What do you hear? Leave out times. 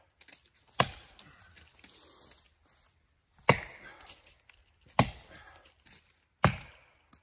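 Felling axe with a 4-pound head on a 36-inch handle chopping into the trunk of a dead standing tree.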